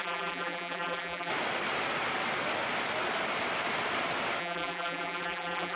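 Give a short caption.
Heavy rain pouring down, a dense steady hiss over the wet airfield.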